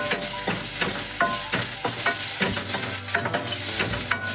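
Steel ladle stirring and scraping chopped onion, garlic and ginger in a stainless steel kadhai, with a light sizzle of frying in a little oil and frequent clinks and scrapes of metal on metal.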